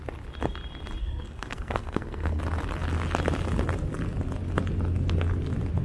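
Heavy hail falling: many irregular sharp ticks of hailstones striking hard surfaces. A steady low rumble underneath grows louder about two seconds in.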